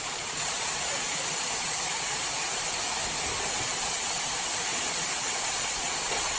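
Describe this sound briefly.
Plasma cutter torch with the arc off, its air flow giving a steady hiss.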